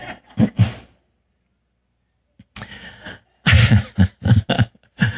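A man laughing close to a handheld microphone in short bursts, with a break of about a second and a half before a second run of laughter.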